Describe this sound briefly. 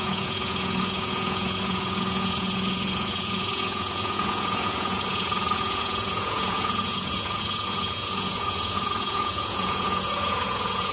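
Bench drill press running steadily, its hollow core bit grinding a hole into a glass bottle.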